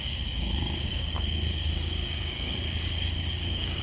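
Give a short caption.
Night insect chorus.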